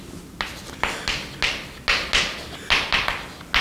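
Chalk writing on a blackboard: about a dozen sharp, irregular taps and short scratches as words are chalked in quick strokes.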